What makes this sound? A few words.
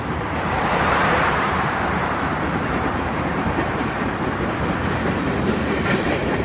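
train horn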